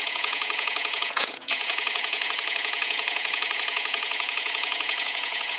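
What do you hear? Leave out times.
W6 N 8000 Exklusive computerised sewing machine running forward on a straight stitch, a fast, even stitching rhythm through layered jacket fabric.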